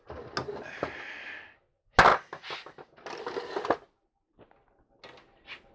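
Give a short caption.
Household clutter being shifted by hand.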